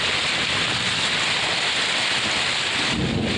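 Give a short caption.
Heavy rain pouring steadily onto flooded paddy fields, with muddy water splashing close by as it is flung aside by hand.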